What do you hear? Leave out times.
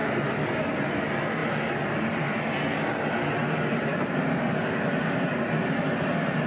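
Hair being scraped off a scalded pig carcass, rapid rasping strokes.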